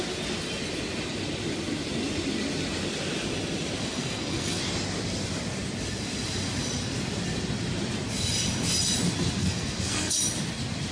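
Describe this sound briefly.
Autorack freight cars of a CSX train rolling past at close range: a steady rumble of steel wheels on the rails, broken by a few sharp clanks.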